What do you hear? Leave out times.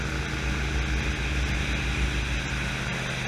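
Turbo V8 boat engine running hard at speed with a steady note, the hull rushing through the water.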